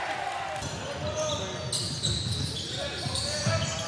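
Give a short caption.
Basketball being dribbled on an indoor court, a run of repeated thuds, with players' and spectators' voices echoing through the gym hall.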